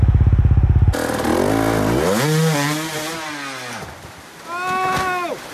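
Dirt bike engine running with a fast, steady pulse that cuts off suddenly about a second in. Rushing water follows, with a dirt bike engine revving up and dying back down over a couple of seconds, then a brief higher rise and fall near the end.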